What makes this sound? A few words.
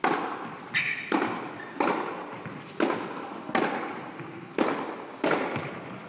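tennis ball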